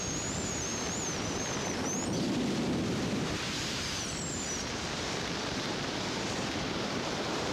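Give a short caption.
Strong wind rushing over a helmet-camera microphone as a parachutist flies the canopy down fast to a swoop landing, a loud, steady rush.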